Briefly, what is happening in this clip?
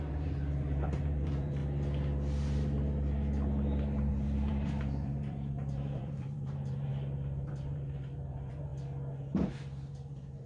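Small clicks and taps of a hand tool working at the corner of a wooden stretcher frame.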